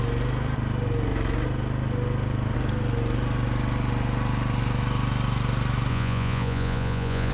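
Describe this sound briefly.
AGT QH12R mini excavator's engine running steadily while its hydraulics work the boom and thumb.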